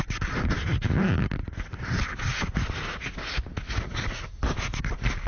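Fingers rubbing, scraping and clicking over the OEM GoPro plastic frame case of a Hero 5 Black, picked up close through the camera's own very sensitive mics. It is continuous handling noise, a rustling scrape with many small clicks.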